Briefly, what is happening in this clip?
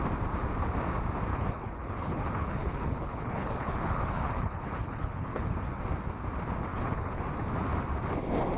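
Wind of a paraglider's free flight rushing over the microphone of the pilot's camera: loud, steady, deep buffeting, swelling briefly a few times in gusts.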